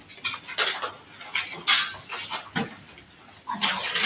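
Scattered short rustles and light knocks of papers and small objects being handled at classroom desks, coming at irregular intervals.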